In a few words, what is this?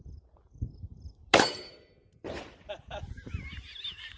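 pistol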